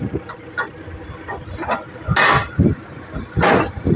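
Old steel truck parts clanking as they are handled and dropped among other scrap parts: two loud metal clanks about two and a half and three and a half seconds in, with lighter knocks between.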